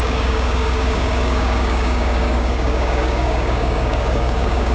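Diesel railcar's engine running with a steady low drone and a steady hum above it.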